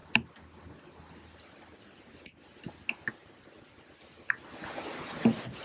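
Rain falling on a river, a steady hiss, with about six sharp drips plinking close by at uneven intervals. The hiss swells near the end.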